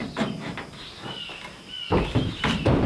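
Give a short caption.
Irregular wooden knocks and thuds as a pine 2x4 header is shoved and tapped into place overhead in the framing.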